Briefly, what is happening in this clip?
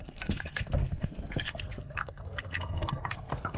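Seawater sloshing and splashing in irregular surges.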